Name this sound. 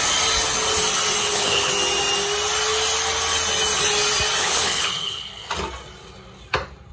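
miter saw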